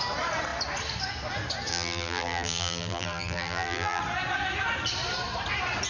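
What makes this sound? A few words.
volleyball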